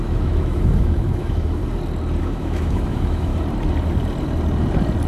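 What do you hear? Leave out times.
Small boat's engine running steadily at a low, even hum.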